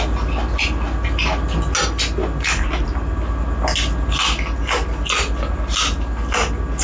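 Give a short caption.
Close-miked mouth sounds of someone eating rice, curry and carrot by hand: wet chewing, lip smacks and finger-licking clicks, many sharp clicks at irregular intervals.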